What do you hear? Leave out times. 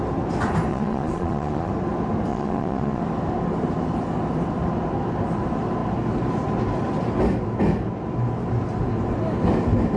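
Tokyu Toyoko Line electric train running, heard from the front cab: a steady rumble of wheels on rail with scattered clicks over rail joints and points. A faint whine rises in pitch as the train gathers speed.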